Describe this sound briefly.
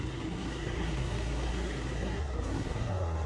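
Honda petrol engine of a drain jetter running steadily.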